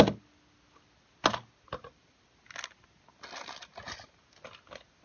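Knocks and clicks of a small plastic and die-cast toy tow truck being handled and set down on a tabletop. There is a sharp knock about a quarter second in, another about one and a half seconds in, then lighter clicks and a brief scraping rustle.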